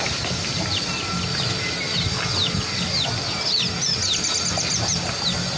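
Birds chirping: repeated short, high chirps that fall in pitch, with a quick trill of about seven notes around the middle.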